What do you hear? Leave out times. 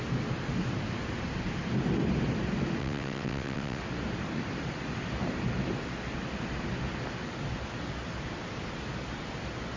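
Heavy rain pouring in a steady hiss.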